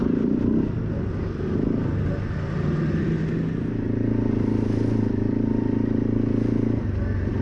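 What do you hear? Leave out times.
ATV engine running under way at a steady cruise, its pitch stepping up and down a few times as the rider changes speed.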